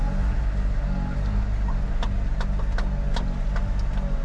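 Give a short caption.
Sany zero-swing excavator's diesel engine running steadily under working load, heard from inside the cab. A thin whine comes and goes over it, and a few sharp clicks stand out.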